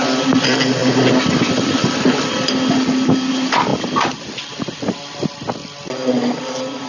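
MK361A hollow-chisel mortising machine running with a steady motor hum while its chisel cuts into a wooden board, with short knocks of wood and metal. About four seconds in the hum weakens and the knocks continue as the board is handled in the vise.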